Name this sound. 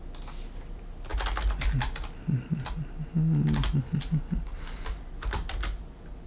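clicking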